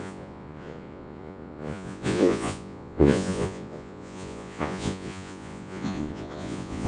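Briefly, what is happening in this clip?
Hands handling a burlap tote bag inside a cardboard box: coarse fabric rustling and the bag and box being shifted.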